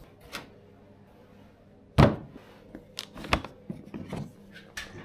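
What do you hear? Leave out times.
Scattered sharp knocks and clicks of a soil blocker and trays being handled while soil blocks are pressed out.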